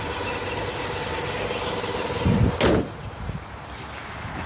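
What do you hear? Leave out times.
A 1986 Chevrolet Caprice's stock 5.7-litre V8 idling low and smooth, with no knocking or ticking and a thin steady whine over the idle.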